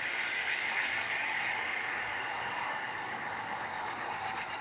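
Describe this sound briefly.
Sound-equipped HO-scale model F-unit diesels playing their diesel engine sound, together with a heater car's steam generator sound, as the passenger train goes by. Steady and thin-toned.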